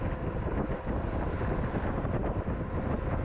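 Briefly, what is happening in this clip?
Wind rushing over the microphone and street-traffic noise during a bike ride, a steady low rumble throughout.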